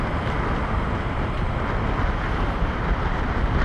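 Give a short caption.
Steady rush of wind on the microphone and city traffic noise while riding a bicycle in traffic.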